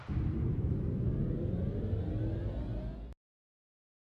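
Loud low rumbling noise with faint tones gliding upward through it, opening on a fading hiss. It cuts off suddenly a little over three seconds in.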